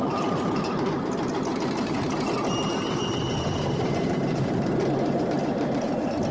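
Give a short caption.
Oil-well pump jack machinery running, a steady, rapid mechanical chugging.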